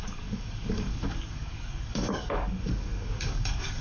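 Knocks and a short clatter from the tool cabinet being handled, one knock at the start and a cluster about two seconds in, over a steady low rumble.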